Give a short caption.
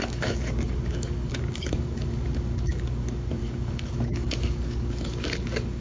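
A handful of faint scrapes and clicks from business cards and a plastic pry pick being worked along the seam of a Samsung Galaxy Note 8's glued glass back cover, against near silence, while the back cover is being pried open.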